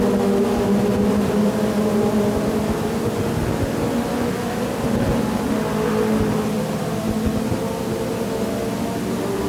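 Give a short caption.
A pack of four-cylinder dirt-track race cars running under green, their engines blending into a drone of several pitches that rise and fall.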